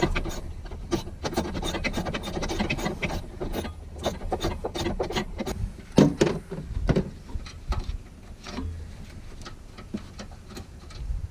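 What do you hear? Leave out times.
Hand ratchet clicking quickly as it turns a transmission mount bolt through a wobble extension, backing the bolt out.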